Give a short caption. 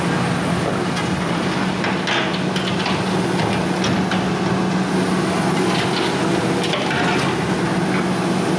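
Volvo EC480E high-reach demolition excavator running steadily under load, with scattered sharp metallic cracks and clanks as its demolition attachment tears into a steel silo.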